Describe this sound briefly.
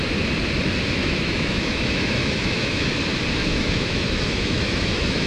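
Whitewater of a large Class 9 river rapid rushing steadily.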